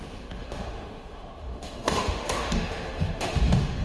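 Badminton rally: about one and a half seconds in, a string of sharp racket-on-shuttlecock strikes begins, along with players' footsteps on the court.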